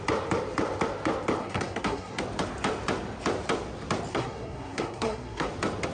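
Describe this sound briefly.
Rapid pounding of skewered grilled bananas on a plastic cutting board with a plastic-wrapped tool, flattening them.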